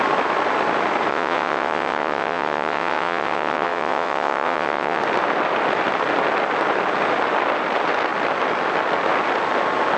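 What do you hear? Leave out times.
Skywalker model plane's 910kv brushless electric motor and propeller whining, its pitch rising and falling several times, over loud wind rush on the onboard camera's microphone.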